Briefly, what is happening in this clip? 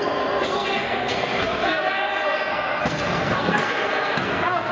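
A basketball dribbled and bouncing on a hardwood gym floor, mixed with players' voices calling out, echoing in a large gym hall.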